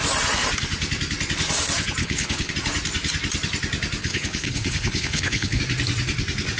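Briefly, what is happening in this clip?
A small engine runs steadily throughout with a low, even pulsing.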